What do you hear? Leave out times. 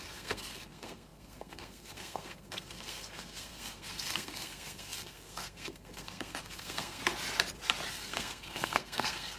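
Paper and card rustling and sliding as the pages of a junk journal made from an old book are turned and loose papers, an envelope and a card are picked up and laid down.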